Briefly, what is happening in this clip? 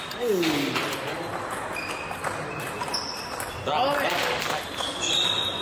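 Table tennis rallies: the ball pings and clicks off bats and table in quick exchanges, echoing in a large sports hall.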